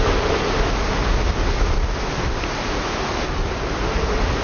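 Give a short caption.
Strong storm wind buffeting the camera microphone: a steady rushing noise with heavy low rumble.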